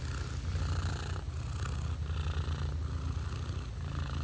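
Domestic cat purring close to the microphone: a faint, low rumble that breaks off briefly with each breath.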